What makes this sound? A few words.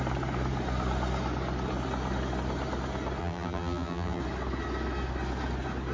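bulldozer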